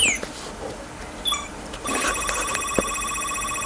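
A few short, high, falling chirps near the start, then a steady, rapidly trilling tone that starts about halfway through and lasts about two seconds. A single faint knock comes about three seconds in.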